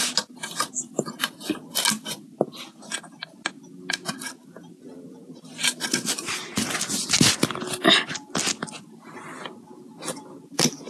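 Plastic clicking and rattling of Lego minifigures being picked off a Lego baseplate and handled: many sharp, irregular clicks with brief rustles between them.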